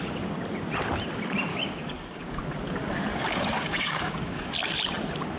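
Water splashing and sloshing around swimmers in a pool, with a few sharper splashes about a second in and again around four to five seconds in.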